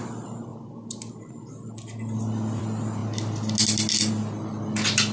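Small metal parts of a Creality Ender 3's X-axis motor and extruder bracket clicking and clinking in the hands during assembly, with a quick cluster of clicks a little under four seconds in and a few more near the end. A low steady hum comes in about two seconds in.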